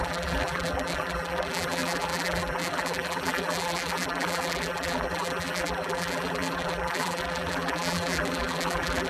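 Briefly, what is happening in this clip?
Shallow rocky stream running over small cascades: a steady rush of water.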